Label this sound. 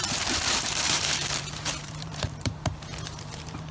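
plastic bag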